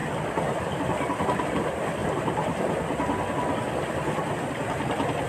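Water gushing and splashing heavily as the buckets of a powered Persian-wheel-style water lifter pour it into a brick channel: a steady, unbroken rushing.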